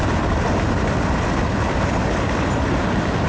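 Steady wind noise on the microphone: an even low rushing with no breaks or distinct events.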